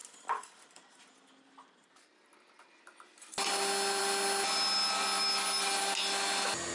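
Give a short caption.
Sliding table saw running and cutting a wooden board, a steady motor hum with the noise of the blade in the wood. The sound breaks off abruptly several times.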